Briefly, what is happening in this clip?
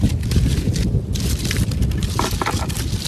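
Footsteps on dry ground and twigs being handled, with scattered clicks and crunches. The steps are louder.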